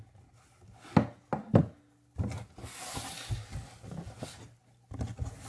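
Cardboard shipping box being handled and opened: two sharp knocks on the cardboard, then a few seconds of rustling and rubbing as hands dig through the packing inside.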